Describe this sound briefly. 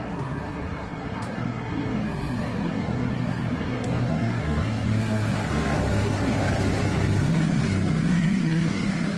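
Road traffic passing close by.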